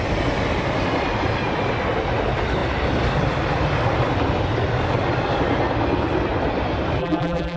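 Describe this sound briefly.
Diesel locomotives hauling a long container freight train, getting louder as they approach.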